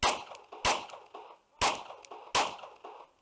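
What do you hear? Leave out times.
9mm Glock 34 pistol fired in quick pairs and strings of shots.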